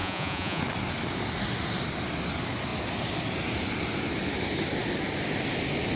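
Steady rushing of a waterfall and the rocky stream below it.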